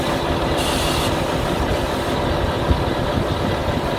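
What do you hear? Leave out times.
Volvo FH 500 truck's 13-litre straight-six diesel idling steadily.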